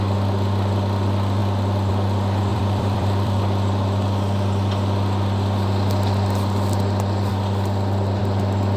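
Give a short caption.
Hydraulic excavator's diesel engine running steadily, heard from inside the operator's cab.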